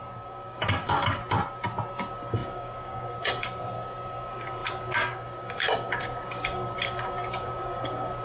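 Scattered light metallic clicks and taps of a ball screw bearing block and its housing being handled and fitted, with small bolts started by a hex driver. There is a bunch of clicks about half a second in and another around four and a half to five and a half seconds in, over a faint steady high whine.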